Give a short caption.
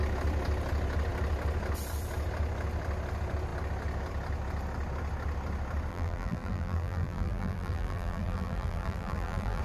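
Scania R500's V8 diesel idling steadily with a deep, even rumble.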